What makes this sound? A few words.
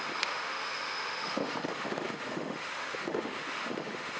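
wind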